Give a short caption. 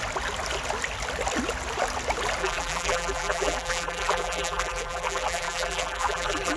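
Shallow stream running steadily over and between concrete stepping stones, a continuous babble of small trickles, with a faint low rumble underneath.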